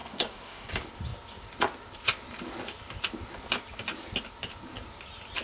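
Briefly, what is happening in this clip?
Hoof knife paring a loose, flapping piece of shedding frog off a horse's hoof.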